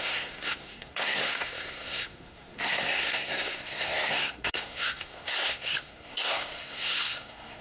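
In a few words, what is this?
hoe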